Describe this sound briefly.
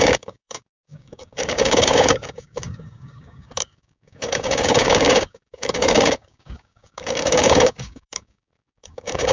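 Sewing machine stitching through fabric laid over buckram in short stop-start runs.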